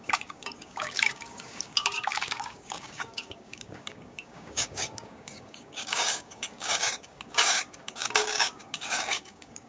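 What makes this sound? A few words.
knife scraping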